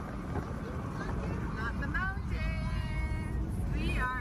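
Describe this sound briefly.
Steady road and wind noise inside a moving car's cabin, with a voice heard over it at times.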